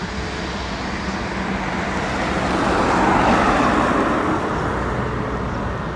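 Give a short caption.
Airbus A321neo's CFM LEAP-1A turbofan engines running at low taxi thrust as the airliner rolls slowly before takeoff: a steady hum.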